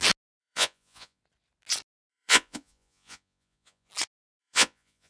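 Duct tape pulled in a string of short, sharp rips at uneven spacing, some loud and some faint.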